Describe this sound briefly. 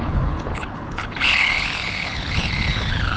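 Small electric motor and gears of a Carisma GT24 1/24-scale RC rally car whining under throttle. The pitch rises sharply with each burst of throttle and falls away as the car slows, several times over.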